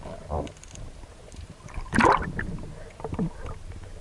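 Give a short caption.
Water sloshing and gurgling, heard underwater.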